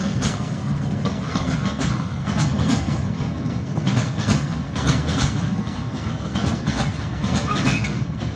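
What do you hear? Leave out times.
Freight train of empty flat wagons rolling past, the wheels clicking over rail joints in an uneven clatter over a steady rumble.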